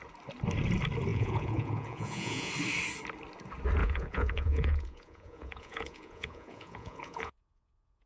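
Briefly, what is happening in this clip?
A scuba diver breathing through a regulator, heard underwater.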